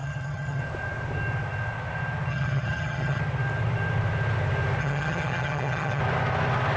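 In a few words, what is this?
diesel locomotive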